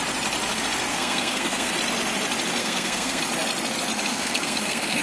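Kawasaki Blitz single-cylinder four-stroke engine idling steadily with the tappet cover off its cylinder head. After the rebuild it runs smoothly, with oil now reaching the rocker arm. The sound drops out briefly near the end.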